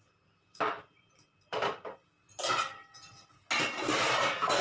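Steel kitchen vessels knocking and clinking: three separate ringing knocks about a second apart, then a busier stretch of clatter ending in a loud clang.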